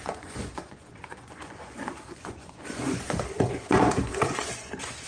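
Plastic wrapping crinkling and a cardboard box rustling as the packing is pulled out by hand, with a sharp knock about four seconds in.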